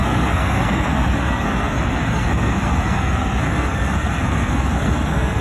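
Steady beach ambience: a constant wash of surf with wind rumbling on the phone's microphone.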